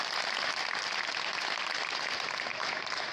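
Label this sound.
applause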